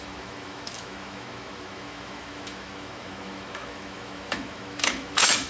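Handling noise right at the camera: a few light clicks, then a louder scuffing burst near the end. Under it runs the low steady hum of a shop fan.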